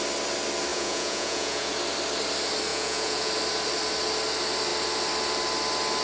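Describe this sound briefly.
Compressed air from an air-compressor nozzle hissing steadily as it blasts a fidget spinner up to speed, with a steady whine of several tones beneath the hiss.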